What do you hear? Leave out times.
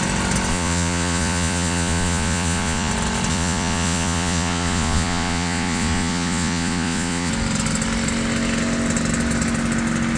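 Yamaha FS1-E moped's 49 cc two-stroke single-cylinder engine idling steadily, with no revving.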